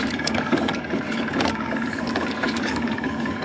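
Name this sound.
outboard motor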